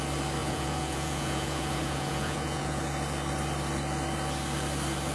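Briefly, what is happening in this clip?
Diesel-engined street sweeper running steadily: an even engine drone with a few held tones under a broad hiss.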